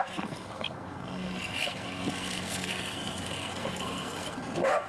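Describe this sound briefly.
Border Collie puppy barking in quick bursts.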